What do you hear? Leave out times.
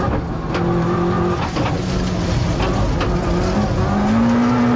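BMW 318 rally car's engine heard inside the cabin at stage pace, its revs climbing and dropping again and again through gear changes.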